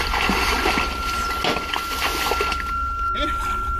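Water splashing and sloshing as a person swims through a shallow pond, with one sharp slap about one and a half seconds in.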